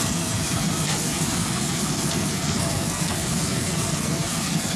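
Meat sizzling on the hot grate of a wood-fired grill as pieces are laid on, a steady hiss with a few faint ticks.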